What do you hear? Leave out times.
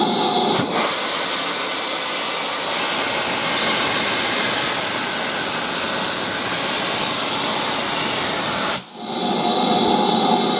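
Steam locomotive standing with steam hissing steadily.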